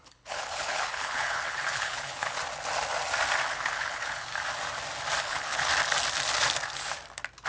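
A hand pressing and stirring down into a bowlful of styrofoam balls, the balls rubbing and shifting against one another in a dense, continuous rustle. It starts about half a second in and breaks off briefly near the end before resuming.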